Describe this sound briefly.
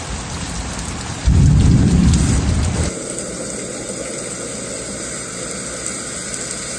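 Steady rain falling, with three low rolls of thunder that break suddenly and die away.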